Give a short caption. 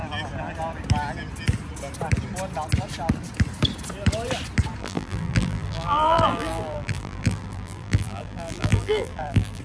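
A basketball bouncing on an outdoor hard court during a pickup game, with irregular sharp knocks from the ball. Players call out now and then.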